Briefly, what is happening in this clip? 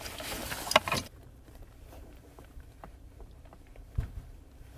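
Rustling and knocking of clothing and gear as a passenger settles into an open trike seat, over wind noise on the microphone, with sharp clicks.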